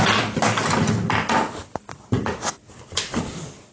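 Plastic step stool being lifted and knocked against a wooden tabletop by a toddler: a run of bumps and scrapes, with a sharp knock about two seconds in.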